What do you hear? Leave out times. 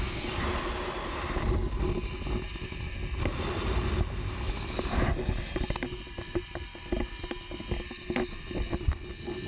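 Wind rushing over a camera microphone on a rider speeding down a long zipline, with the trolley's pulleys running along the steel cable in a steady hum.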